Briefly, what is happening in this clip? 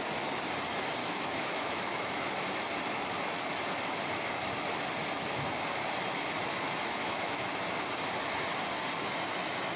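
Heavy rain pouring down in a steady hiss.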